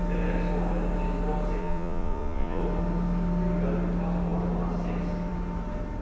København, Denmark - Copenhagen station
Walking into the main Copenhagen station. Some trains are leaving. The station is globally quiet as a large part of commuters use bike into the city.